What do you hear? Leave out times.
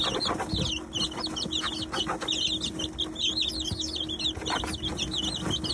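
A brood of 19-day-old chicks peeping constantly, many short high chirps overlapping, while they peck at feed, with scattered light ticks from beaks on the feeder and bedding. A steady low hum runs underneath.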